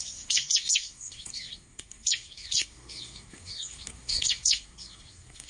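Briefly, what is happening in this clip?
Bar-winged prinia (ciblek) singing.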